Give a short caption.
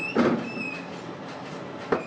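Corrugated-carton crash-lock-bottom folder-gluer running steadily, its belts and rollers making a rapid, regular clatter with short high squeaks now and then.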